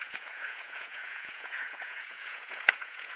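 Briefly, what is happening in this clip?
Mountain bike rolling down a rocky dirt trail, heard through a handlebar camera's microphone.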